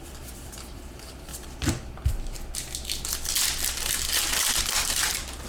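Foil wrapper of a Panini Contenders football card pack crinkling and tearing as it is opened by hand: a run of short crackles starting about one and a half seconds in, loudest a little past the middle.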